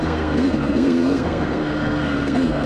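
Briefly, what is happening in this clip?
Yamaha YZ250X two-stroke dirt-bike engine under hard riding.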